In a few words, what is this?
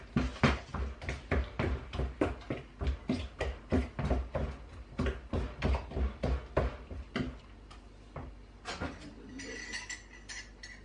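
spoon in bowl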